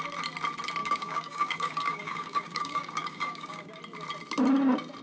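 Ice cubes clinking against the inside of a glass mason jar as a cocktail is stirred with a drinking straw: rapid, irregular clinks that thin out about four seconds in.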